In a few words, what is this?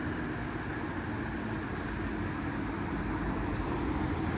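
bus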